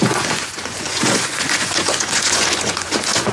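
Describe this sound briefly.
Plastic poly mailer bag crinkling and crackling irregularly as hands handle it and work it open.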